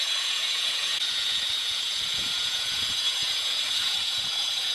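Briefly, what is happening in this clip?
Handheld angle grinder cutting grey natural stone tiles with a cutting disc.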